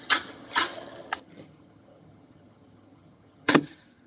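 Crossbow being shot: a few sharp snaps in the first second and a half, then a louder snap near the end.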